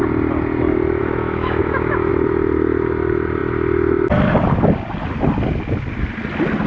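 Small Suzuki outboard motor on an inflatable dinghy, running steadily at speed. About four seconds in, it cuts off abruptly to wind rumbling on the microphone and water splashing.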